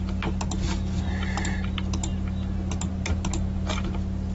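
Irregular clicking of a computer keyboard and mouse, about fifteen sharp clicks, some in quick pairs, over a steady low electrical hum.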